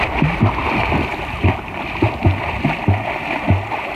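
A swimmer kicking and stroking through the water, with steady splashing and about seven irregular dull thumps as the feet and arms slap the surface.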